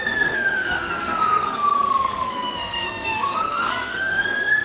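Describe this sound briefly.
Siren wailing: a pitched tone that climbs quickly.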